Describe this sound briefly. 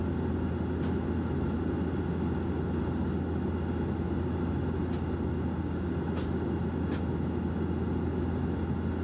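Steady cabin drone of a Bombardier Dash 8-400 turboprop airliner in cruise: a strong, constant low propeller hum under a broad rush of engine and airflow noise.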